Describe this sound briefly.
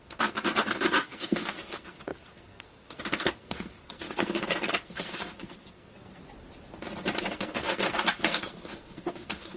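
Scratchy strokes of a line being drawn on the wall along a 1-inch steel scale, with the scale scraping as it is moved and repositioned. This marks a cut line an inch inside a traced outline. There are about eight separate strokes with short pauses between them.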